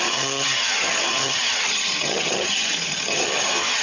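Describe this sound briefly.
Stihl 028 AV Wood Boss two-stroke chainsaw running loudly on the bench.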